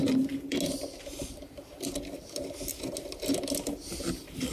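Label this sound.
hand tools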